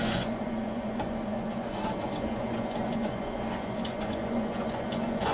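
Factory six-disc in-dash CD changer from a 2002 Ford Ranger stereo loading a disc: a faint motor-and-gear whir with light ticks, then a click near the end.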